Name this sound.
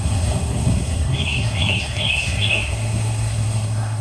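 animal call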